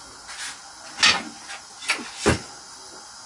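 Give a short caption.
Rustling and swishing of a large plastic sheet as it is handled and smoothed on the floor.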